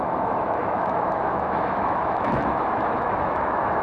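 A suburban electric train running on its rails, heard from inside the carriage: a steady rumble and rush of wheels and running gear, with a brief louder thump about two and a half seconds in.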